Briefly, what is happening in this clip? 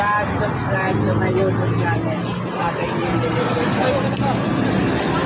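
Street traffic noise.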